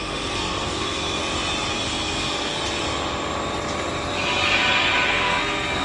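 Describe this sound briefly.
Steady running noise of a 5-gallon barrel washing and filling line, a drone with several constant tones.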